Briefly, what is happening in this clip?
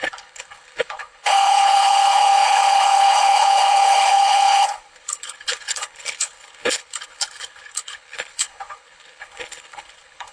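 Drill press motor running with a steady whine in three separate runs, starting and stopping, as bits cut holes through a steel tube held in a vise. The long middle run, with a step drill, carries rougher cutting noise and a couple of sharp squeaks; between runs there are small clicks and knocks of the metal being handled.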